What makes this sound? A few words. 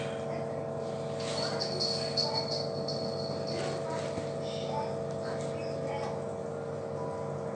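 tea towel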